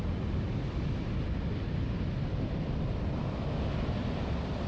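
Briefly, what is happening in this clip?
Sea surf breaking and washing on a sand-and-pebble beach, a steady rushing that swells and eases with the waves, with wind rumbling on the microphone.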